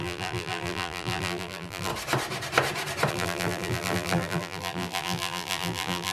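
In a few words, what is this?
sandpaper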